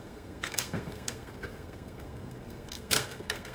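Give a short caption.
Plastic LEGO parts clicking and clattering as they are handled and set down, in scattered clusters of sharp clicks.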